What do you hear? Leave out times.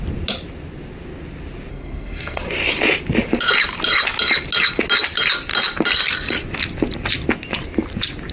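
Eating utensils clinking and scraping against a dish in a series of sharp clicks.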